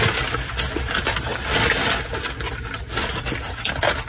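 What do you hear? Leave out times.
Paper sandwich wrapper crinkling and rustling as the sandwich is handled in it, with some chewing.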